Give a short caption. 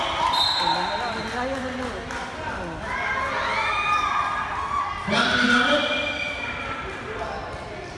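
Basketball game on an indoor hardwood court: a ball bouncing, with players and spectators shouting and cheering throughout.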